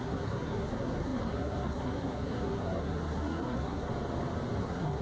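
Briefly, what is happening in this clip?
Thyssen hydraulic elevator car descending, heard from inside the cab: a steady low hum with an even hiss.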